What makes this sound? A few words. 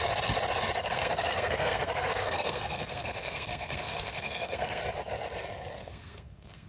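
fishing reel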